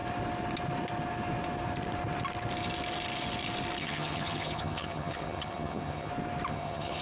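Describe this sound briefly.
Wire whisk beating eggs into creamed butter and sugar in a plastic bowl: repeated scraping and clicking against the bowl, over a steady high hum.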